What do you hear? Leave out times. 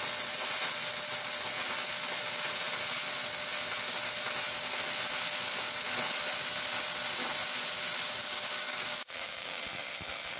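MIG welding arc on steel plate.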